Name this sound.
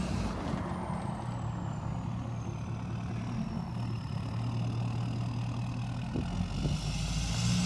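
diesel pickup engine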